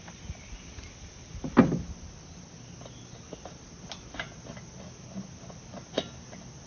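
Scattered light clicks and taps of hand tools and fasteners while the nuts and screws of a small engine's air filter housing are started, with one louder knock about one and a half seconds in. Crickets chirr steadily behind.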